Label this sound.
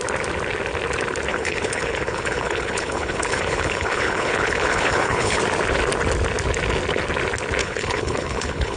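simmering pot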